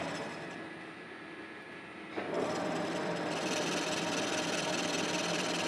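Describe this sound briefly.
Metal lathe turning a Baldor grinder bearing cap, the tool scraping across the cast face. The cut is interrupted.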